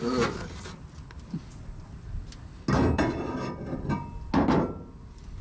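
Metal parts clanking and rattling with a short ring, in two bouts, one beginning suddenly about two and a half seconds in and a shorter one about four and a half seconds in.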